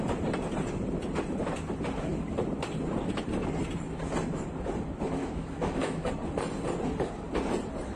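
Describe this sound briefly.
Moving train running on the rails: steady rumble with wheels clattering over rail joints in frequent irregular clicks.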